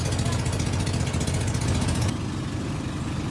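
Boat engine running steadily and loud close by, with a rapid, even firing beat, heard from aboard the moving boat. A little over halfway through, the sound shifts slightly.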